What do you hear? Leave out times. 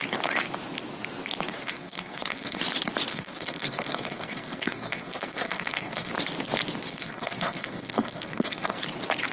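A cat eating soft homemade tuna cake from a ceramic bowl, close-miked: wet chewing, licking and many quick sharp clicks and smacks of mouth and teeth, with a couple of brief pauses.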